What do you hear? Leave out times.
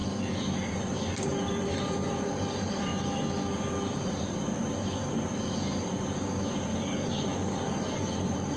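Scissors snipping through thin white card in a handful of short cuts, over a steady low hum and a continuous high, pulsing chirp in the background.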